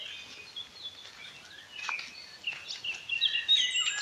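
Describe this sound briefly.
Several songbirds singing at once in a spring woodland dawn-style chorus: overlapping chirps, trills and warbled phrases with no pause, and a few sharp clicks scattered among them.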